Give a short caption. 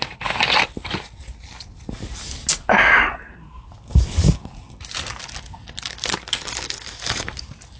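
Clear plastic packaging being handled, crinkling and tearing in a series of irregular rustles.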